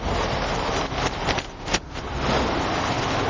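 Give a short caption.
Steady traffic noise from a busy interstate, with a few sharp knocks and clicks.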